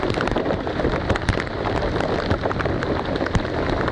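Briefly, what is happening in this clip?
Heavy rain pouring down on the lake surface around a kayak, a dense steady hiss scattered with many sharp, close drop impacts.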